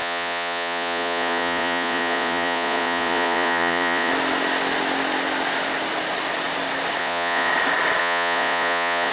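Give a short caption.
Diesel engines of heavily loaded light trucks running steadily as they pull uphill.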